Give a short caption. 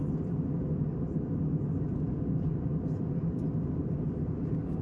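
Steady cabin noise of an Airbus A321neo in flight at altitude, heard from a window seat: a loud, even, low rumble of airflow and engines that does not change.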